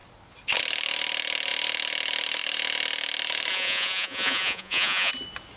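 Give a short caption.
Milwaukee cordless impact wrench hammering the van's lug nuts loose in four runs.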